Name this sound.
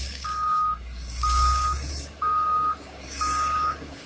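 motor grader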